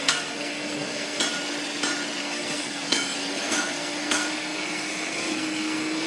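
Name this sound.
hammer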